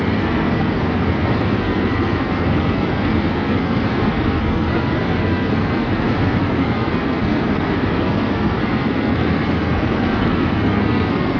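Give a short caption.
Shaker screen, a screening machine that gyrates in one horizontal plane, running steadily on a test run: constant loud mechanical noise with a faint steady high tone.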